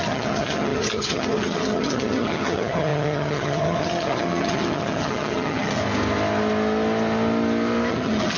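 Rally car engine pulling hard at high revs, heard from inside the cabin. Its note rises and drops several times as the car accelerates and shifts gear, with many sharp knocks over the top.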